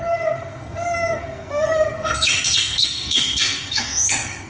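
Young macaque monkeys calling for food: short, arching coos about once a second, then, about halfway in, louder, high-pitched screeches for about two seconds, the last one rising. These are hungry, impatient begging calls.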